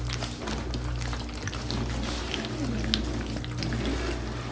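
Several puppies lapping and slurping gruel from a metal feeding pan: many quick wet clicks and smacks, over a steady low hum.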